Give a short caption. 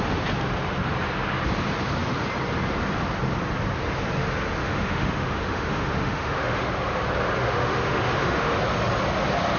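Motorway traffic: heavy trucks and cars passing at speed, a steady rush of tyre and engine noise. The sound changes abruptly a few times, where clips are cut together.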